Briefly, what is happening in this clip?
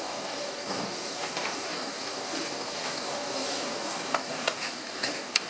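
Steady factory-floor background noise.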